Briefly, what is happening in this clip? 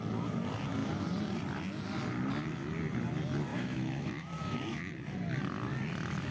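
Several motocross bikes racing on a dirt track, their engines revving up and down with the throttle. The engine noise is loud and continuous, with pitches rising and falling as the riders accelerate and shift.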